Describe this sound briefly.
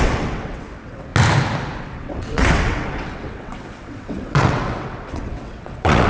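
Futnet ball struck by the players' feet and head and bouncing on a wooden sports-hall floor during a long rally.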